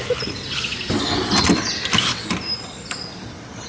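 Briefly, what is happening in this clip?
Metallic clicks and knocks of a caravan's tow coupling being handled and hooked onto a car's tow bar.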